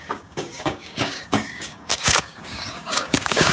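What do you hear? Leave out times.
Handling noise from a phone being carried and covered.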